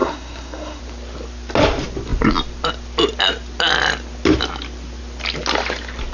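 A person drinking water from a plastic bottle and burping. It is a string of short, separate sounds, the loudest coming suddenly about a second in.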